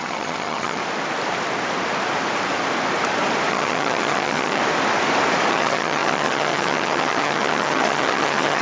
Soundscapes > Nature
Glacial river by the Ujuntor Glacier toe
09/08/25 - Ujuntor Glacier toe, Karakol Valley, Kyrgyzstan Evening recording I made by the Ujuntor Glacier toe in Kyrgyzstan. Tried to capture internal sounds of the glacier itself, but the river flowing out if it overpowererd the recording. Zoom H2N